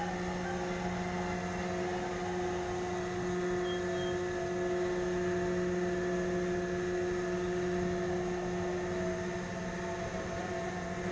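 A ferry's engines and onboard machinery running with a steady drone: a low hum with several held tones while the ship undocks.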